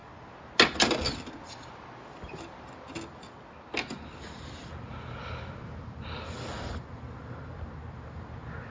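Window-shutter slats clacking a few times as a hand pushes them apart. About halfway through, a steady low hum comes in.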